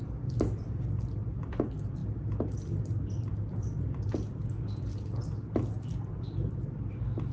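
Close, wet, squelchy eating sounds of rice and curry, with about five sharp wet smacks spaced a second or so apart.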